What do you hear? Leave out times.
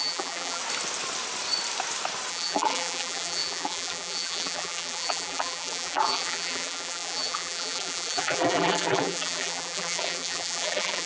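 A spoon stirring and knocking in a cooking pot: scattered small clicks.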